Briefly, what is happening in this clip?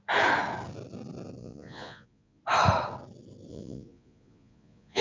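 A person breathing deeply and heavily close to the microphone.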